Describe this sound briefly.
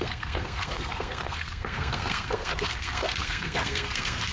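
Shallow swamp water splashing and sloshing as a black Labrador retriever and a hunter in waders wade through it, with many small irregular splashes throughout.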